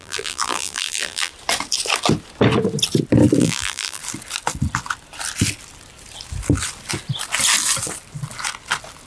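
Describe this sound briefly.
Plastic cling film crinkling and tearing in sharp crackles as it is pulled off the roll and pressed over a bowl.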